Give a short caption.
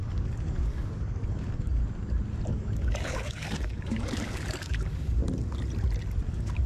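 Strong wind buffeting the microphone over sea water, a loud steady low rumble.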